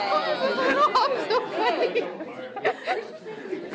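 Several people talking and cheering over one another, with no clear words.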